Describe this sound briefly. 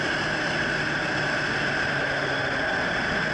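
Motorcycle engine running under way, its pitch rising and falling as the throttle changes, over steady wind noise on the microphone.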